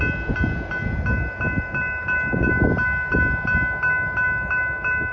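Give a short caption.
Railroad crossing bell ringing in a steady pulse while the last tank cars of a freight train clatter away over the crossing.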